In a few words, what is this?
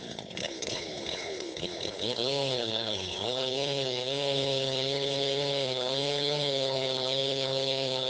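chainsaw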